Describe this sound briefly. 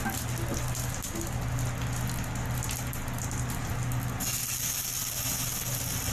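Stuffed snake gourd pieces sizzling as they shallow-fry in a little hot oil in a frying pan.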